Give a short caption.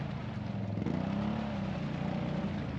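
Off-road vehicle engine revving up and down under load.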